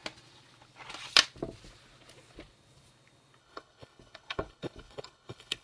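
Plastic laptop casing being handled: a short scraping rustle and a sharp knock about a second in as the laptop is turned over and set down, then a run of lighter clicks and taps as the lid is lifted open.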